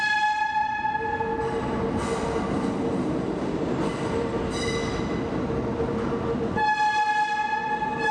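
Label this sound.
subway train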